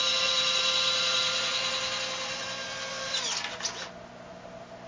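Two small DC gear motors driving the jack-screw actuators of converted Robart 630 retracts, running with a steady whine as the landing gear lowers. About three and a half seconds in, the whine drops in pitch with a few clicks and stops as the gear reaches the down position, where the controller ends travel by sensing the motor current. After about a second's pause, a click and the motors start again near the end.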